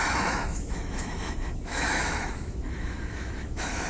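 A person breathing heavily close to the microphone: two breaths about two seconds apart, over a low steady rumble.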